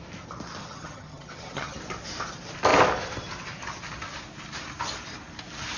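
American bully puppies scuffling and moving about on artificial turf and a tile floor: soft scattered scrapes and knocks, with one louder short rasping noise about two and a half seconds in.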